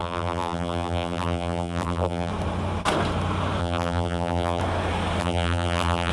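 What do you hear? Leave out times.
Old Ford F600 truck's carbureted gasoline engine idling steadily from a cold start, held on a partly set manual choke, with a slight shake that is typical of the still-cold motor.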